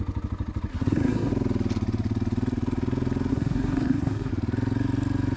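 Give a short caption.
250cc dirt bike engine running under way.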